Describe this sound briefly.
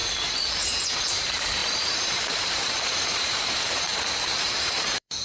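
Forest ambience: a steady, high-pitched insect drone with birds chirping throughout.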